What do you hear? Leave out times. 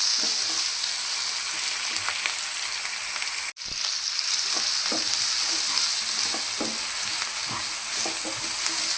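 Food frying in hot oil in a kadai: a steady sizzle, with scattered short knocks of stirring.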